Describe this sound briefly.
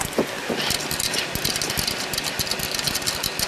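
Many small, light metal clicks and ticks of a wrench working on a motorcycle's front-fork cap, as the spring-loaded cap that holds the brake caliper's eccentric adjuster in position is fitted and tightened.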